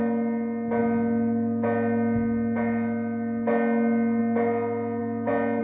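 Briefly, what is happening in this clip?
Maltese festive peal (mota) on a ring of six church bells.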